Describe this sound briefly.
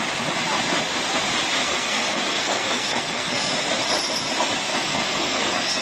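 Double-headed steam locomotives working a passenger train away from the station.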